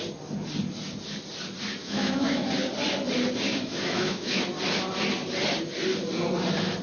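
Whiteboard duster wiped quickly back and forth over a whiteboard: faint, even rubbing at about three strokes a second.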